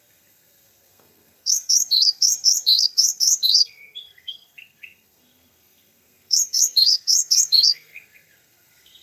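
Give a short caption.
Cinereous tit (gelatik batu) singing.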